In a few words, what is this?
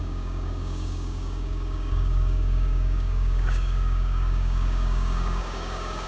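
car engine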